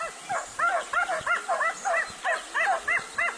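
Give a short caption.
Hunting hounds giving tongue in quick, repeated high yelps, the baying of dogs on a hare's scent trail.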